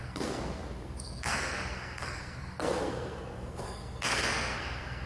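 Jai alai pelota rally: four sharp cracks about a second to a second and a half apart as the hard ball strikes the fronton's walls, each echoing through the large court. The crack a little past the middle is the loudest.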